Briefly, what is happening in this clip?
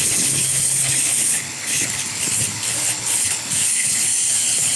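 Handheld angle grinder with an abrasive flap disc grinding down the broken edge of a metal gear.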